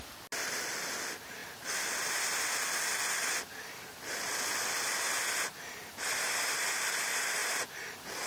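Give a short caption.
A person blowing in long breaths onto a smouldering bracket fungus held close to the mouth, keeping its ember glowing.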